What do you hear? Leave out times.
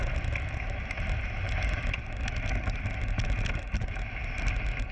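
Dog sled runners on packed snow as a four-dog team pulls the sled along at speed: a steady, loud rumble and hiss, with many small rattles and clicks from the sled.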